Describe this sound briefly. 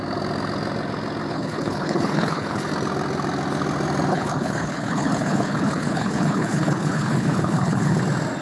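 Class 97/3 locomotive 97302, a rebuilt Class 37 with an English Electric V12 diesel, idling with a few short knocks.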